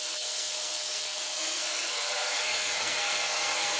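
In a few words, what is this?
weld bead remover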